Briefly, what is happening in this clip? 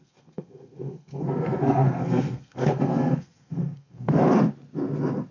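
A plastic pry tool scraping and levering along the seam of a Lenovo IdeaPad 1i's plastic bottom cover to unclip it.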